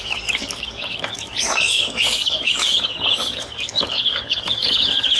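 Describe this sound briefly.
A flock of baby chicks peeping continuously, many high chirps overlapping into a dense chorus, with a few short knocks.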